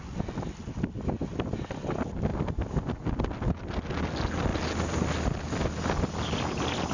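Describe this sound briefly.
Wind noise on the microphone of a camera carried on a moving road bike.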